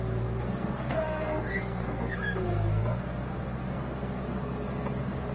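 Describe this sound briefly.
Case N Series backhoe loader's diesel engine running as the backhoe arm digs, the engine note swelling in repeated pulses as the hydraulics take load.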